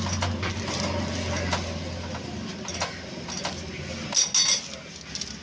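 Irregular metallic clinks and taps from hands working on an old single-cylinder diesel engine, over a low hum; a quick cluster of louder clinks comes a little past halfway.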